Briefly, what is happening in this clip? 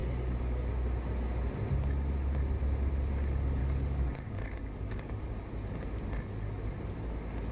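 Suzuki Jimny driving along a dirt track, with engine and tyre noise.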